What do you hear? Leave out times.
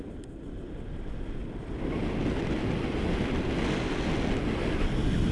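Wind buffeting the camera microphone during a tandem paraglider flight: a loud low rumble that swells and eases in gusts.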